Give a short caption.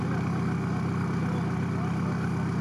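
Off-road vehicle's engine idling steadily, an even low drone with no revving.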